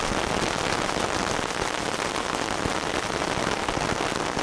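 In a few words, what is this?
rain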